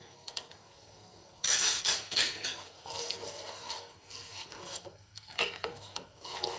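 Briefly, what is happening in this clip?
Metal ladle stirring milk in a stainless steel pan, clinking and scraping against the pan's sides and bottom.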